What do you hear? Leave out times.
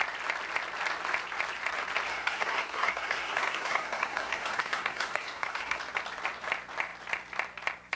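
Audience applause.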